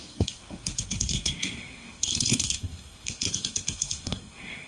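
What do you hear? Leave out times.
Handling noise from a Carl Zeiss Jena Tessar 50mm f/2.8 lens being turned in the hands. A few soft knocks come first.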